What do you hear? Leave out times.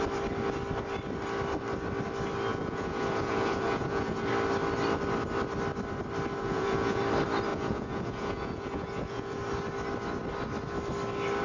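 Motorboat engine running steadily under way, a constant droning hum over the rush of wind and water.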